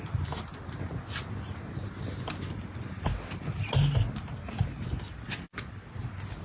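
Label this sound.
hand bell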